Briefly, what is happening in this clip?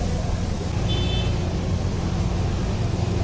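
Busy street traffic with a steady low rumble and vehicle horns honking.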